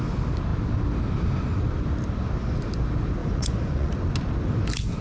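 Automatic wire stripper at work on a red wire: a few small clicks, then one sharp snap about four and a half seconds in as the tool grips, strips and springs open. A steady low rumble runs underneath.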